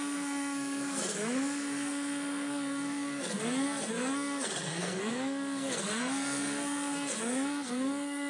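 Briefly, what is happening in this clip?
Snowmobile engine held at high, steady revs on a steep uphill climb.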